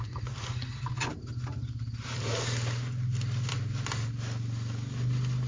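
Sharp metal clicks and scrapes of a pry bar working at the John Deere D's stuck exhaust valve, over a steady low machine hum.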